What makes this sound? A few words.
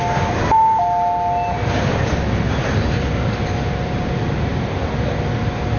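train door chime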